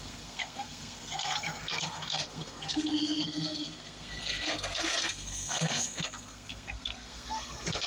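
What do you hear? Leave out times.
JCB backhoe loader's rear bucket raking and dragging crushed stone, the gravel rattling and scraping in repeated spells, over the machine's diesel engine running steadily.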